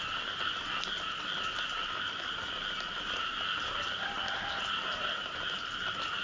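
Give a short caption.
A dense chorus of frogs calling steadily after rain, with many overlapping voices.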